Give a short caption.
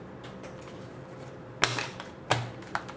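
Foil trading-card pack wrapper crinkling and crackling as it is handled and torn open, in two spells of rustling with sharp little clicks.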